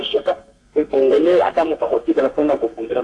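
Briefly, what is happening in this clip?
Speech only: a caller talking over a telephone line, the voice thin and lacking bass.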